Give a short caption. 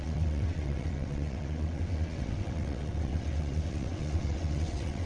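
Steady low rumble of a bus's engine and tyre noise, heard from inside the cab while it cruises along a highway.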